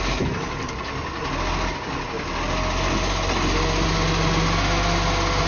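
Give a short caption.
Side-loader garbage truck's engine running steadily while its hydraulic arm lifts and tips a wheelie bin into the hopper.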